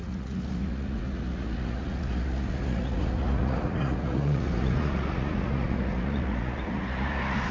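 A low, steady engine hum with a rushing noise over it, growing louder toward the middle and easing off near the end, like a motor vehicle or boat passing unseen.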